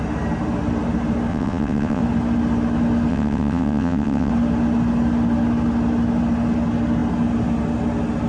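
Addison 30-ton rooftop air-conditioning unit running in cooling with its compressor on: a steady mechanical hum with a droning tone that swells slightly through the middle.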